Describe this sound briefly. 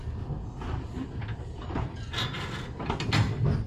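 Narrow-gauge railway carriage rolling slowly over the track, with a low rumble and irregular clanks and knocks from the wheels, couplings and coach body.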